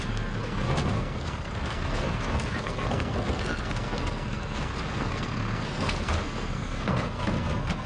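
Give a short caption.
Automated side-loader garbage truck running as its hydraulic arm lifts and tips wheeled trash carts into the hopper.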